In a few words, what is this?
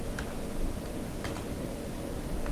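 keyboard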